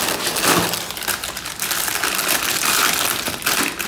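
Clear plastic packaging bags crinkling and rustling irregularly as hands rummage through them in a cardboard box.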